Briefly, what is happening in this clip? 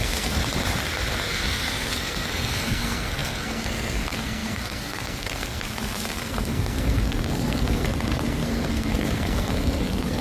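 Steady rain, with many small drop ticks scattered over an even hiss and a low rumble underneath.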